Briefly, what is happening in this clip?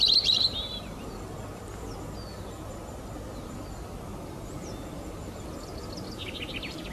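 European robin singing.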